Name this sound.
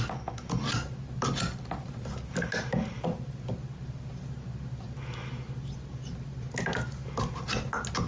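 chalk scraping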